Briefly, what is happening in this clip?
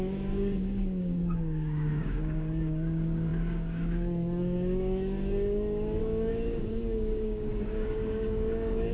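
Honda B18C 1.8-litre four-cylinder engine of a track-prepared Civic EG, heard from inside the stripped, caged cabin, running hard at high revs on track.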